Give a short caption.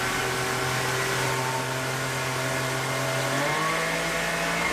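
Motorboat engine running the boat across the lake.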